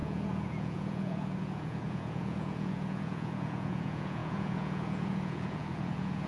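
Narrowboat's engine running steadily while the boat cruises, a continuous low hum with no change in pitch or level.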